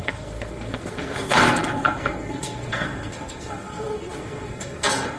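Two sharp clattering knocks on a wire bird cage, each with a brief ringing tail: one about one and a half seconds in, the other near the end, with a few small clicks between.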